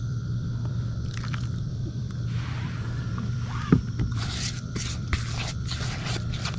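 Fishing groundbait being mixed by hand with water in a bowl. A single knock about four seconds in is followed by quick, repeated scraping strokes.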